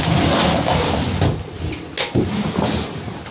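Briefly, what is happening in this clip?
Rustling and handling as a chalk line is held taut down a wall.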